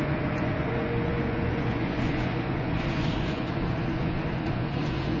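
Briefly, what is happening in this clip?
Karosa B931 city bus's diesel engine heard from inside the passenger cabin while driving, with road noise.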